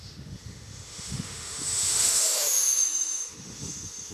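Whine of the 12-blade 70mm electric ducted fan in an FMS F-16 RC jet flying past. The pitch climbs about a second in, holds high and loud, then drops sharply just past the middle as the jet goes by.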